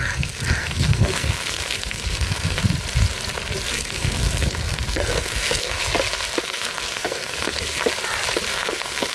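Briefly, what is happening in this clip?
Chopped vegetables frying and sizzling in oil in an aluminium pot over a wood fire, stirred with a wooden spoon.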